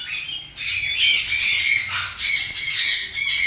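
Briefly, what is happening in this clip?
Red-rumped parrots chirping and squawking, a busy run of short, high, rapidly repeated calls.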